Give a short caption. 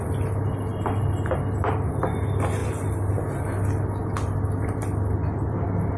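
Wooden spatula stirring and pressing boiled potatoes in a pan of thick kurma, with a few light knocks and scrapes of the spatula against the pan over a steady low hum.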